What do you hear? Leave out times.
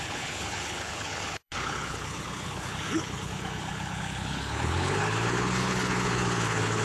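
Tractor diesel engines running under load in a tug-of-war pull.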